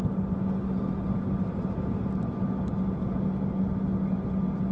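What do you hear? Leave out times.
Cabin noise inside a Bombardier CRJ-200 in flight on its approach: the steady rush of air over the fuselage and the drone of its two rear-mounted General Electric CF34 turbofans, with a strong low hum and a fainter higher tone.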